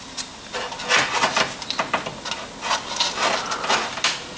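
Scrunched aluminium foil crinkling and rubbing under the fingers as it is pressed and smoothed over the end of a pipe: faint, irregular rustles and small clicks.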